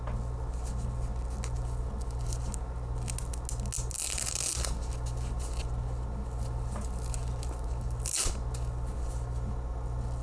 Sound effects > Objects / House appliances
CLOTHRip-Blue Snowball Microphone Cap, Velcro, Rip Off, Put On Nicholas Judy TDC
Cap velcro being ripped off and putting on.
Blue-brand, Blue-Snowball